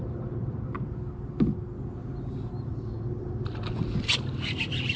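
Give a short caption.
Electric trolling motor humming steadily at the bow of a bass boat.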